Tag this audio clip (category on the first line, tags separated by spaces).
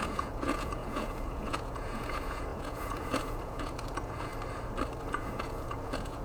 Sound effects > Human sounds and actions
foley Blue-brand human eat Blue-Snowball bacon